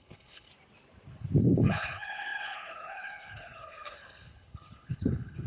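A rooster crowing once: one long call of about three seconds, its pitch sinking slightly toward the end. A loud low thump comes as it begins, and a few more low thumps near the end.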